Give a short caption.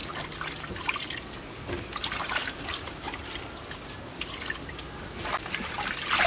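Vegetables being washed by hand in a steel basin of water: splashing, trickling and dripping as leaves and cucumbers are lifted out.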